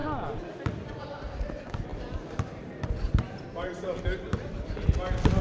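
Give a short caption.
A basketball dribbled on a gym floor in a run of short thumps, with people talking over it.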